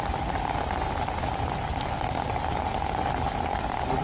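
Rain falling in forest, a steady patter of many scattered drops, over a steady even drone.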